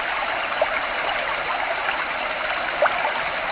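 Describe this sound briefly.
Floodwater flowing steadily through a drainage ditch, an even rush and trickle of running water with a few faint ticks.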